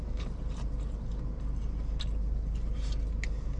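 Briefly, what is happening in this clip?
Biting into and chewing a crispy battered fried chicken wing: repeated short crunches of the coating, over a steady low rumble.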